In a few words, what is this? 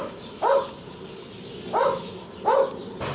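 dog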